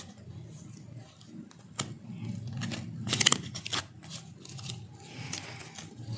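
A stack of Pokémon trading cards being handled and leafed through, the cards sliding and flicking against each other in soft scrapes and clicks, with a louder crackle about three seconds in.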